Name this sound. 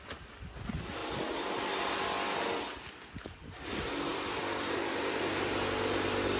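power tool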